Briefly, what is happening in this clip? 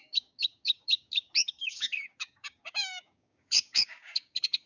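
Long-tailed shrike singing vigorously.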